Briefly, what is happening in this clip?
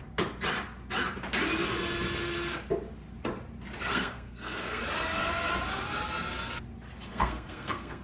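Cordless drill/driver backing screws out of wooden pantry shelves in two runs.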